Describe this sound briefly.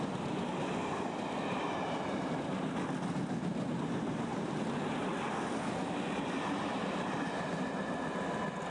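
Passenger train passing through a station at speed.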